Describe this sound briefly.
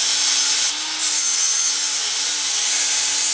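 Cordless rotary tool running with its small wheel pressed against a solder patch on a stainless-steel muffler, smoothing it down: a steady motor whine under a loud grinding hiss. The hiss drops out briefly several times as the wheel comes off the metal.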